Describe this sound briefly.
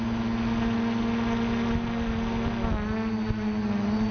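Quadcopter's electric motors and propellers whining steadily, heard close up from the drone's own camera. The pitch dips and surges again and again as the motors work against high wind.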